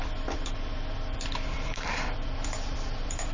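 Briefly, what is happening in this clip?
Scattered, uneven clicks of a computer keyboard and mouse, over a steady low hum.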